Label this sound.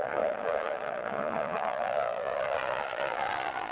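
jet aircraft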